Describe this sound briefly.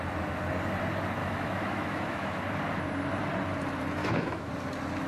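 Tracked hydraulic excavator's diesel engine running under load as it pushes down a tree.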